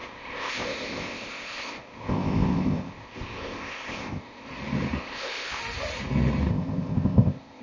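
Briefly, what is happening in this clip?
Canister vacuum cleaner running with its open metal wand, sucking deflated rubber balloons off a carpet. The air rush surges in about ten loud, irregular hissing bursts as the tube meets the carpet and balloons are drawn in, a few with a short whistle.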